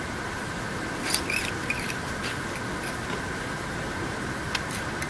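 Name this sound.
fly tying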